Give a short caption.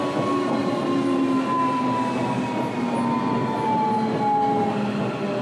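Onboard running sound of a JR Kyushu 305 series electric train, heard inside a motor car: a rumble of wheels and running gear with the traction motors' whine gliding steadily down in pitch as the train slows.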